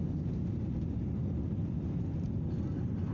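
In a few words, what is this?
jet airliner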